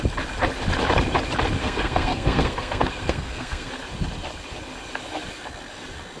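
Mountain bike rattling over a bumpy dirt trail: a dense run of knocks and clatter from the bike, loudest in the first few seconds and easing off after.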